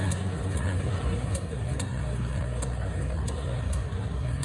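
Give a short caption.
Diesel locomotive engine running steadily as the locomotive pulls a passenger car past and away, a continuous low drone.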